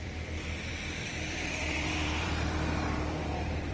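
A motor engine running steadily with a low drone, and a hiss that swells around the middle and eases off toward the end.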